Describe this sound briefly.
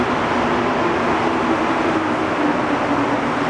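Rubber-tyred Montreal Metro train running through the station.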